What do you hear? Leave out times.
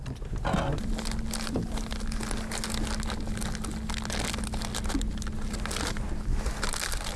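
Handling noise of soft-plastic bait packs being rummaged through in a tackle bag: irregular crinkling, rustling and clicking over a low rumble.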